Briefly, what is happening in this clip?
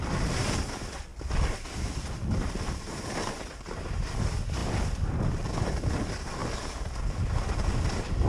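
Wind rushing over an action camera's microphone as a skier descends, with the hiss and scrape of skis on tracked-up snow swelling and fading with the turns.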